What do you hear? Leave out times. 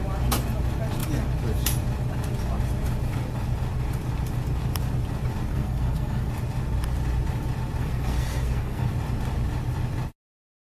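Steady low hum with a few scattered light knocks and taps: crutch tips and footsteps on wooden practice stairs and a hard floor.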